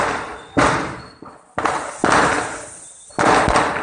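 Aerial fireworks going off: about five sharp bangs in a little over three seconds, some close together, each fading away with a short echo.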